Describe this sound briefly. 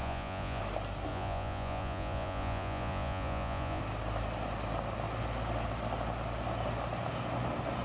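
Sterling L8500 water truck's Caterpillar C7 inline-six diesel engine running steadily, with a broad hiss of water spraying from the rear spray bar.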